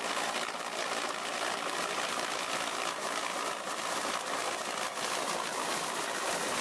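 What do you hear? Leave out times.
Helicopter flying low and hovering with a load slung on a long line, its rotor and engine noise loud and steady.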